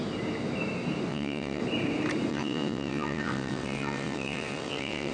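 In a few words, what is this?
birds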